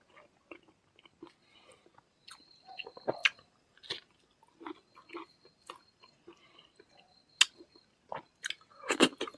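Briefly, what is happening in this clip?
Close mouth sounds of people eating rice and curry by hand.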